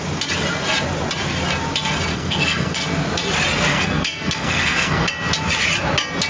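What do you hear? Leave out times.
A long metal spatula scraping across a large flat metal griddle, with a few sharp metal-on-metal knocks scattered through.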